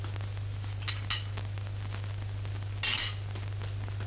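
Dishes and cutlery clinking as plates are cleared from a table: two light clinks about a second in, then a louder clatter of china near the end. A steady low hum runs underneath.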